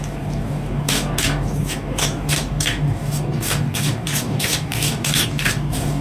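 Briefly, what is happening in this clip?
A deck of tarot cards being shuffled by hand.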